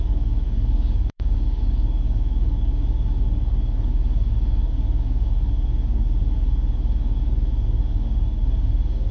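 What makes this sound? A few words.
rumble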